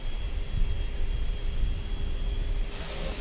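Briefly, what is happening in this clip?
Pad audio of the Starship SN15 prototype venting propellant before launch: a low steady rumble with a faint steady whine.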